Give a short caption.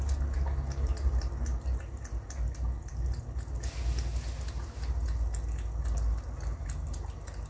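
Cat lapping water from a plastic jug.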